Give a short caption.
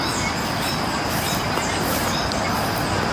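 Birds chirping with short, repeated calls over a steady high-pitched insect drone, against a faint, even rushing hiss of outdoor ambience.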